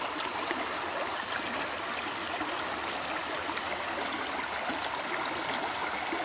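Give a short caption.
Shallow rocky stream running steadily over stones, a continuous even rush of water.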